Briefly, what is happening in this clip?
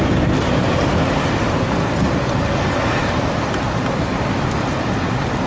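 Steady rain falling, an even hiss with no pitch to it.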